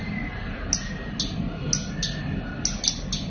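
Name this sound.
relay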